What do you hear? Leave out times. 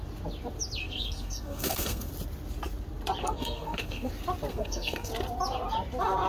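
Light Brahma chickens clucking and calling.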